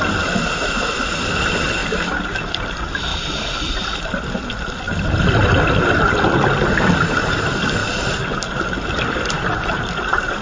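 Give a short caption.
A scuba diver breathing through a regulator, heard underwater.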